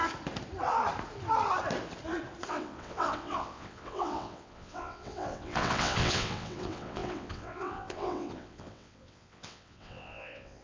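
Men's voices during a staged fistfight, with several thuds and blows. The loudest hit comes about six seconds in, and the sound fades near the end.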